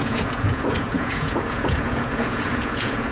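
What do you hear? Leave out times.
Babcock leopard tortoise biting and tearing lettuce leaves: about half a dozen crisp, irregular crunches spread over the stretch, with a steady low hum underneath.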